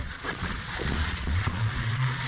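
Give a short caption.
Dogs chewing and crunching raw chicken heads: scattered small crunches over a low rumble.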